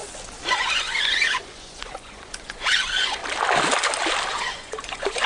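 Water splashing at the surface as a hooked tararira thrashes at the float, in short bursts about half a second in and again around two and a half to three and a half seconds in.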